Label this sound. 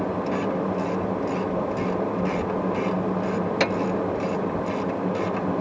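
ratchet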